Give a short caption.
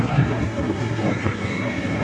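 Hero motorcycle riding at highway speed: engine and road noise mixed with wind rushing over the microphone.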